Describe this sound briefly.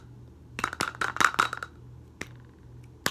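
Handling noise.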